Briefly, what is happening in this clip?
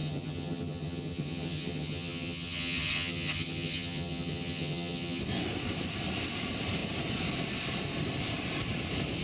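GWR 2800 class 2-8-0 steam locomotive No. 2857 moving slowly with a train of carriages, a loud steady hiss of steam from its open cylinder drain cocks over a low rumble of the engine and wheels.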